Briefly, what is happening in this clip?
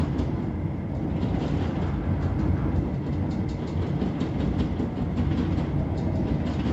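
Tram running along street track, heard from inside the car: a steady low rumble of wheels on rails with light, irregular clicking.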